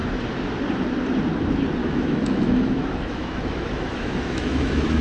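Street traffic on a wet city road: a steady low rumble of passing vehicles, swelling briefly as cars go by about two and a half seconds in and near the end.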